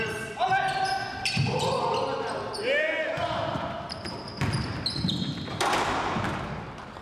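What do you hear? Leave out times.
Basketball game on a hardwood gym floor: the ball bouncing and dribbling, short high squeaks of sneakers, and players' voices calling out, all echoing in the large hall.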